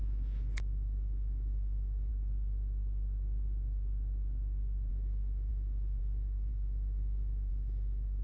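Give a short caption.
Car engine idling, a steady low rumble heard from inside the stopped car's cabin.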